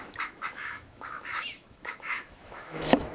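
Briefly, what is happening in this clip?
Geese honking now and then, over a run of irregular sharp clicks and knocks.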